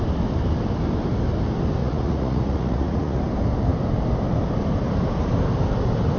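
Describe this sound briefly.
Excess flood water being released over a dam's weir and churning in the river below: a loud, steady rush of water.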